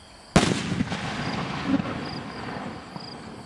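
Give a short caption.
2.5-inch aerial firework shells with rising tails going off one after another.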